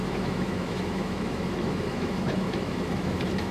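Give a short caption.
Vehicle engine running steadily at low speed, with the tyres rumbling and the vehicle rattling over cobblestone paving, heard from on board.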